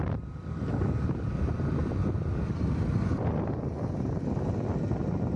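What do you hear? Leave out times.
Wind buffeting the microphone over the rumble of a moving vehicle's road noise.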